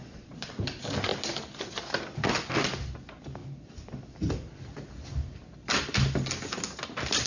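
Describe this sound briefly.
A large folded sheet of glossy paper being unfolded and smoothed flat on a stone countertop.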